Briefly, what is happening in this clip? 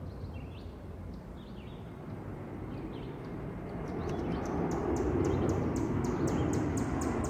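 Boeing C-17A Globemaster III's four turbofan engines, heard as a low rumble that grows steadily louder as the jet approaches.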